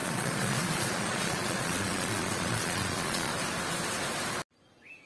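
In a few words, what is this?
rain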